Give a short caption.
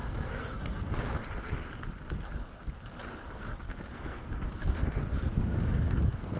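Wind rushing over the camera microphone while a mountain bike rides fast down a dirt singletrack, with the tyres running over the dirt and many short rattles and knocks from the bike over rough ground.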